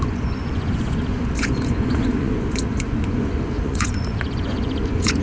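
Raisins tossed as loose-feed into still water: scattered small sharp plops and clicks, about one or two a second, over a low steady background rumble.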